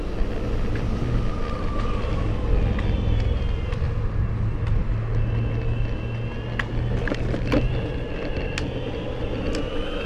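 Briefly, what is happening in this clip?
Boosted Board electric skateboard at speed: wheels rumbling on asphalt, with the electric motor's whine rising and falling as it accelerates.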